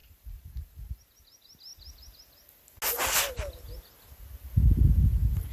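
A small bird's quick series of about eight high chirps, then wind on the microphone: a short hiss about two and a half seconds in and heavier low rumbling near the end.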